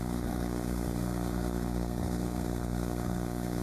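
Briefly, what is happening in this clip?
Steady electrical mains hum with a buzzy edge, unchanging throughout.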